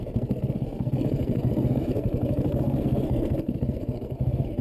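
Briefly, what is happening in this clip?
Yamaha WR450F's single-cylinder four-stroke engine running as the bike is ridden.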